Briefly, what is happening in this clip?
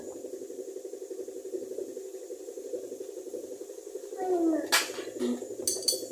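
A kitchen knife scraping and prying fresh coconut flesh off the shell, with a few sharp clicks where the blade strikes the shell.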